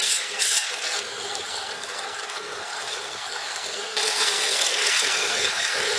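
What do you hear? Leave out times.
Bench drill press running, its twist bit cutting into a square metal tube held in a machine vise, a steady grinding noise over the motor hum that gets louder in two spells while the bit bites.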